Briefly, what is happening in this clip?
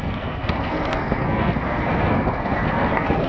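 Mountain bike riding down a rough, wet trail: wind buffeting the action camera's microphone over a steady rumble from the tyres and bike.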